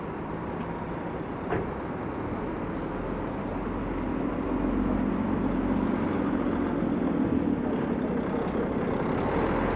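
Jet aircraft taxiing in the distance: a steady engine rumble that grows louder about four seconds in, with one short knock about two seconds in.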